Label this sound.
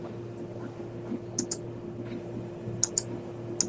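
keyboard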